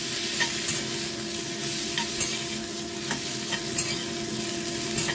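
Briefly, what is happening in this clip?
Chopped bell peppers sizzling in hot oil in a wok while a metal slotted spatula stir-fries them.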